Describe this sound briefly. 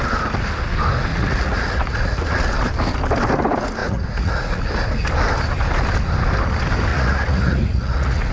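Heavy wind rush on a mountain-bike rider's camera microphone at speed, over the tyre noise and clatter of the bike on a rough trail.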